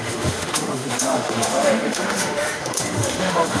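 Casino chips clicking as the dealer sets payout chips onto the bets: a string of separate sharp clicks over faint background chatter.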